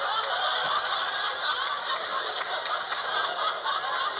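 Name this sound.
laughter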